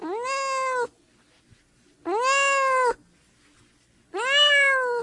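A cat meowing: four drawn-out meows about two seconds apart, each rising and then falling in pitch.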